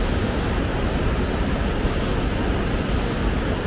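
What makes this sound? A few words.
waterfall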